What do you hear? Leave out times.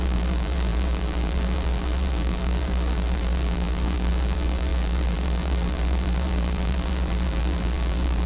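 Steady low electrical mains hum with faint hiss and a thin high-pitched whine above it, with no other sound standing out.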